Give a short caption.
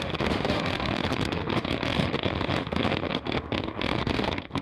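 Loud, continuous noise of a mountain bike riding a rough dirt trail: tyres and bike rattling over the ground, with wind buffeting the microphone. It dips briefly now and then.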